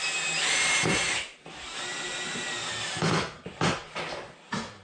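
Power drill boring a rivet hole through corrugated tin roofing, running in two short bursts, followed by several sharp clacks.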